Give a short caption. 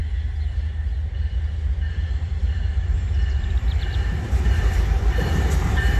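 Norfolk Southern double-stack container freight train approaching and passing close by.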